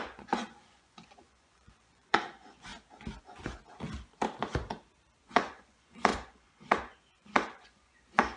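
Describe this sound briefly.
Chef's knife slicing pheasant back mushroom into thin strips on a plastic cutting board.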